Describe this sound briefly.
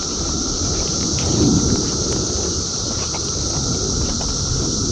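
Dense chorus of cicadas.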